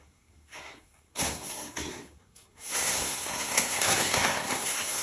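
A brief knock about a second in, then a plastic shopping bag rustling and crinkling continuously from about two and a half seconds in as hands rummage through it.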